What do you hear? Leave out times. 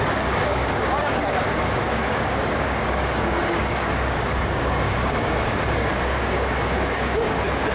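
Heavy diesel engine running steadily with a low throb, with indistinct voices over it.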